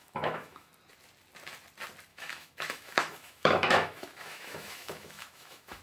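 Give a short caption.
Bubble wrap crinkling and rustling as it is handled and cut with scissors around a wrapped ceramic bonsai pot, in irregular bursts.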